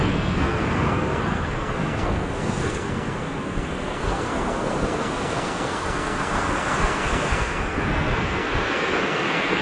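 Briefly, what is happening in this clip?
Sea waves breaking against rocks along a beach.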